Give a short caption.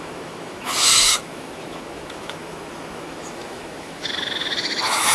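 An owl screeching.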